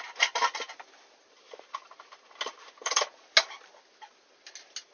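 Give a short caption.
Light metallic clinks and rattles from an aluminium-tube costume frame and its hip harness as they are handled and adjusted.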